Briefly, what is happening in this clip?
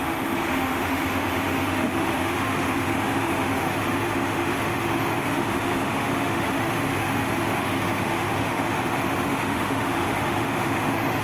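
Homemade band sawmill driven by a diesel engine, running steadily as a teak log is pushed through the blade on its carriage.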